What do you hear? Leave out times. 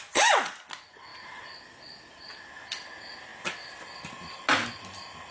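Pneumatic impact wrench fired in five short bursts, running the bolts out of the front hub on a Dana 30 axle. A cricket chirps steadily in the background.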